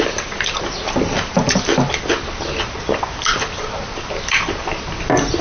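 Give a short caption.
Close-up eating sounds of a person eating rice and Maggi noodles by hand: chewing and lip smacks with scattered sharp clicks.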